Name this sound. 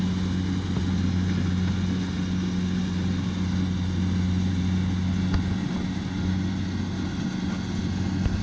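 combine harvester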